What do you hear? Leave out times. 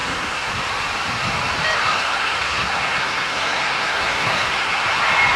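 Airbus A320neo's Pratt & Whitney PW1100G geared turbofans running at approach power as the airliner flies past low and close.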